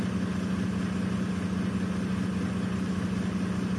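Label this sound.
vehicle engine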